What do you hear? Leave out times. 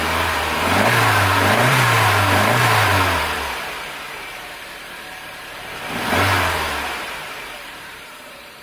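1995 Mercedes-Benz E200's four-cylinder petrol engine idling and being revved.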